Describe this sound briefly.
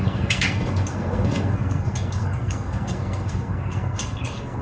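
Socket ratchet clicking in short, irregular runs as a spark plug is backed out of the engine, with scattered small metal clicks and taps over a steady low hum.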